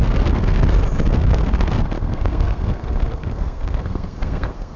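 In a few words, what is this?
wind noise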